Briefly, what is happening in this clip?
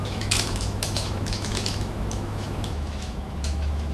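Baking parchment paper crinkling and rustling in irregular runs of crackles as it is handled and folded around a pot, over a low steady hum.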